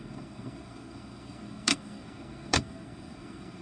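A car's center-console storage compartment lid being shut: two sharp clicks a little under a second apart, the second a heavier thump, over a steady low cabin hum.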